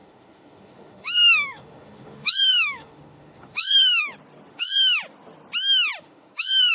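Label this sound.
cat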